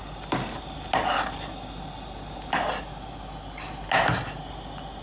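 A spoon knocking against the side of a stainless steel pot while stirring egg pieces into simmering salsa: four separate sharp knocks, the second and the last the loudest.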